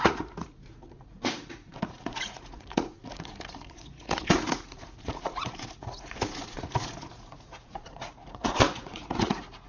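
Cardboard trading-card blaster box and foil card packs handled with gloved hands: irregular taps, scrapes and crinkles as the packs are pulled out and the next box's flap is opened.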